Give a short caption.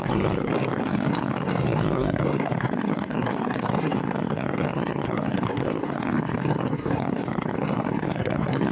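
Steady wind rush buffeting a handlebar-mounted camera's microphone on a moving bicycle, with no pauses.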